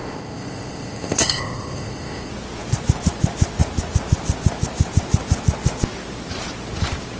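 A single sharp clink on a glass mixing bowl that rings briefly, then a flour sieve tapped rapidly and evenly, about six or seven soft taps a second for some three seconds, as cake flour is sifted into the bowl with a dry patter.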